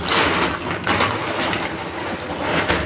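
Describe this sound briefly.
Plastic packaging crinkling and rustling as a hand pulls a plastic courier wrapper off a cardboard box.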